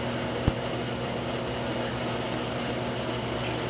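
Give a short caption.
Steady hum and water-moving noise of a saltwater reef aquarium's pumps and circulation.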